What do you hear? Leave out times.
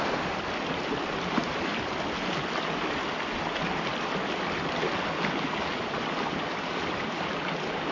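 Small mountain stream running over cobbles.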